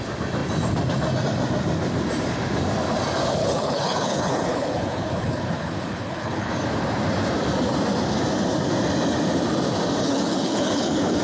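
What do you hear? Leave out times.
Freight train cars (covered hoppers and tank cars) rolling past at close range: a steady, loud rumble and rattle of steel wheels on the rails that swells and eases as the cars go by.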